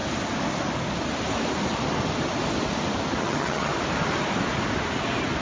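Steady rush of ocean surf breaking on a sandy beach, with wind on the microphone.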